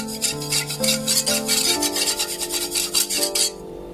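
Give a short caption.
Wire whisk beating a gelatin-and-sugar liquid in a stainless steel saucepan.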